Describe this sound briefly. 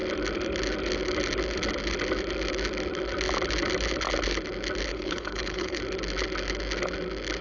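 Dense road traffic of motor scooters and cars running close alongside a bicycle, a steady mix of small engines over a low, fluctuating rumble.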